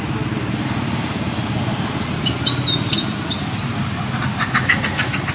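Birds chirping: a few short high chirps about two seconds in, then a quick rapid run of chirps about four seconds in, over a steady low background rumble.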